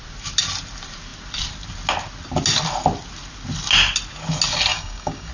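A spoon and hand tossing chopped lettuce and parsley through bulgur salad in a glass bowl. Soft rustling is broken by a few sharp clinks of the spoon against the glass, the loudest about three and a half seconds in.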